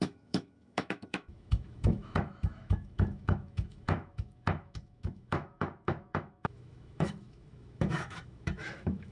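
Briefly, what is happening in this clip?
Steel cleaver chopping peeled raw shrimp on a wooden cutting board, mincing it.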